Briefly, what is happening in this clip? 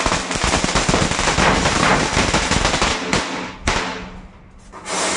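Diwali fireworks lit by a burning matchstick chain.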